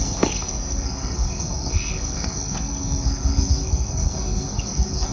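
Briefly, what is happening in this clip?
Crickets chirring in a steady, high-pitched continuous trill, with a few faint scattered knocks.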